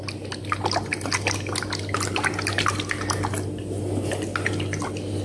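Herbal oil mixture sloshing in a small brown glass bottle as it is swirled by hand, heard as a quick, irregular patter of small liquid clicks.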